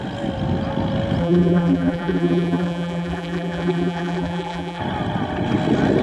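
Kubota M6040SU tractor's diesel engine running steadily under load as it pulls a trailer through soft mud, growing louder near the end.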